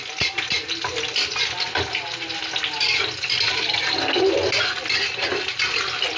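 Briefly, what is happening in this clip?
Two eggs frying in oil in an aluminium wok: a steady sizzle with frequent sharp pops and ticks, and a spatula scraping against the wok.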